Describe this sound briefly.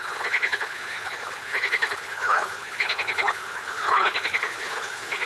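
A chorus of frogs croaking.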